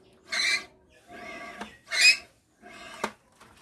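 Plastic toy gun being handled and worked: two short bursts of noisy rattle and a few sharp clicks from its plastic parts.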